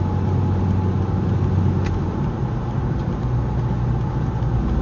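Car interior noise while driving: a steady low engine and road rumble heard from inside the cabin.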